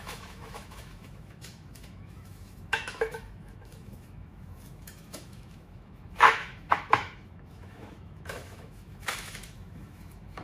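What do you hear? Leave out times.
Wooden and plastic gardening items (a wooden dibber, a wooden pot maker, a plastic seed tray) handled and set down on a glass tabletop and in a wooden box: scattered clicks and knocks, a few of them sharper and louder.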